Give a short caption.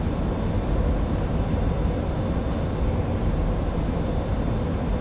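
Steady flight-deck noise of a Boeing 737-800 on short final approach: an even rush of airflow and engine noise heard inside the cockpit, with a faint steady hum.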